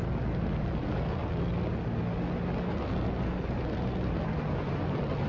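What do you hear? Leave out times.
Motorcycle engine running steadily at road speed.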